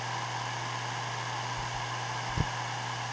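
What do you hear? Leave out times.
Toshiba P300 HDWD130 3TB 7200 rpm hard drive spinning with a steady hum, its heads seeking under random read/write and file-access load.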